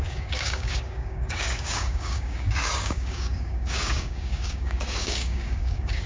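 A shovel digging and scraping in loose sand, with a short gritty scrape about once a second, over a steady low rumble.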